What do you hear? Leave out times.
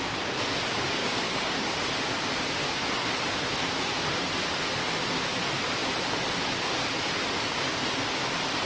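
Steady rush of flowing stream water tumbling over rocks.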